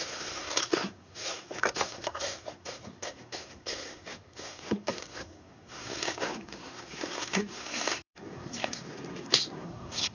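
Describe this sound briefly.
Slime being squeezed, stretched and poked by hand in a run of short clips with brief silent gaps between them: crinkling, crackling and squishing. The later part is full of quick sharp pops and clicks.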